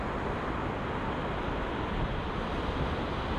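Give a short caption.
Surf breaking on a sandy beach in a steady rush, with wind buffeting the microphone in a low rumble.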